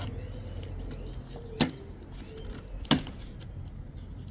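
Sharp clicks as the plastic roof-rail trim strip of a BMW M4 F82 is pried up and pops loose from its clips and the adhesive holding it down: three separate pops, one at the start, one just under two seconds in and one about three seconds in.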